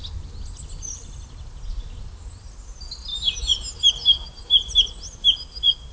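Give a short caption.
Small woodland birds singing and calling, a busy mix of high chirps and trills.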